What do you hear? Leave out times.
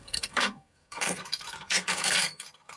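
Brass pipe fittings and a pressure gauge handled and fitted together by hand on a metal bench: scattered small metallic clicks and clinks.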